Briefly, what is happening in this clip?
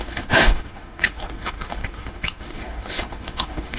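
Close-up eating sounds of a person chewing and biting a meal of rice with sambal, jengkol and fried salted sepat fish: wet mouth clicks and crunches all through.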